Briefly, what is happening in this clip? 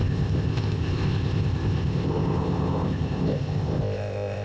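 Motorcycle engine running at a steady cruising speed, heard from on the bike with wind rush.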